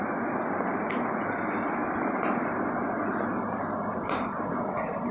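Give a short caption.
Fingers tapping and picking at the tape tab of a cardboard keyboard box.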